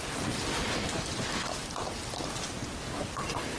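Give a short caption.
A puppy mouthing and biting a plastic Easter egg: scattered light clicks and taps of teeth on hollow plastic.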